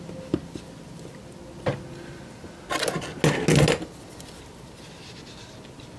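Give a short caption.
Small hand tools, a wire cutter among them, clicking and clattering as they are handled on a workbench.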